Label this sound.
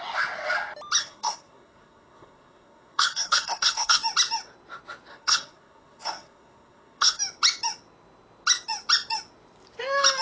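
squeaky toy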